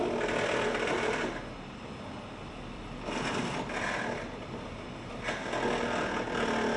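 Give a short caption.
An engine running with a fast mechanical rattle, swelling and easing in loudness a few times.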